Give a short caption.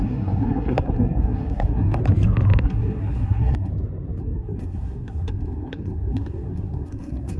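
Steady rolling rumble inside a moving Amtrak Superliner passenger car, with scattered clicks and knocks from the wheels, track and car body.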